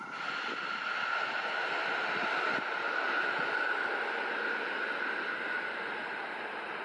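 EN57AL electric multiple unit running along the track as it moves away, a steady high whine over a rushing rumble.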